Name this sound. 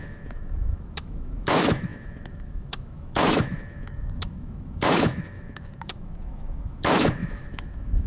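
rifle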